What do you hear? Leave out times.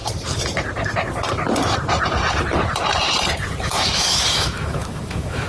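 Blue heeler puppies panting, faintly, with scattered light clicks and scratches of claws on the tile floor and the glass door's track.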